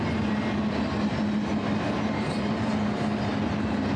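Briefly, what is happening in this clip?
Double-stack container train's loaded well cars rolling past at speed: a continuous rumble and rattle of steel wheels on rail, with a steady low tone droning underneath.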